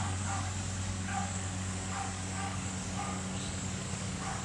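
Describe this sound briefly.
Golf cart engine running at a steady, even pitch as the cart drives along.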